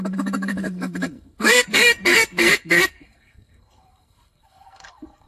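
Hand-blown duck call, very close: one long raspy note lasting about a second and a half, then, after a short break, five loud quacks in quick succession.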